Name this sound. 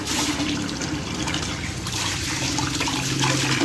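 running water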